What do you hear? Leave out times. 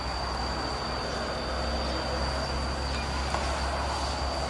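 A steady, high-pitched insect drone over a low hum and a wash of outdoor noise.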